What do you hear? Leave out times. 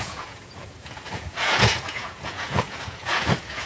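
Trampoline mat and springs taking children's landings, a series of about six dull thumps slowed down by slow-motion playback.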